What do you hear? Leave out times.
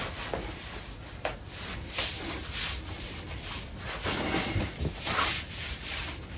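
Crinkling and rustling from handling, with small clicks and knocks.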